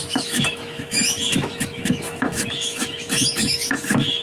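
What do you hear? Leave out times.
Kitchen knife dicing cucumber on a wooden cutting board: irregular sharp knocks of the blade striking the board, coming in quick runs, over a steady hum.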